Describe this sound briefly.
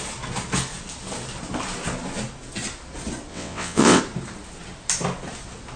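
A cardboard shipping case being opened by hand and the boxes of trading cards inside lifted out and set down. Scattered rustles, scrapes and knocks of cardboard.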